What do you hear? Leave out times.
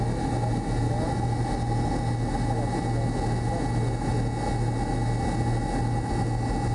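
Cabin noise inside a McDonnell Douglas MD-83 taxiing: its tail-mounted Pratt & Whitney JT8D-219 turbofans running steadily at low power. A level low drone with a thin steady whine on top.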